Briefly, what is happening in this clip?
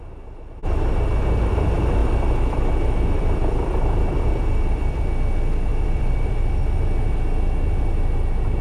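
Twin-turbine helicopter climbing after takeoff, heard from inside the cockpit.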